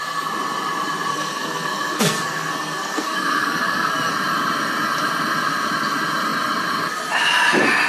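Gas camp-stove burner lit with a match: it catches about a quarter of half a second in, then runs with a steady hiss carrying a few steady tones. A single metal knock about one and a half seconds in, as the frying pan is set on the grate.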